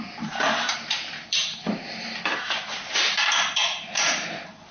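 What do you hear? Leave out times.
Irregular metallic clicks and short scrapes from a small hand driver working the mounting screws of an LED light bar in its steel housing, with the bar and bracket knocking lightly as they are handled.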